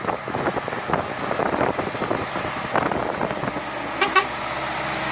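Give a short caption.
Truck cab interior at highway speed.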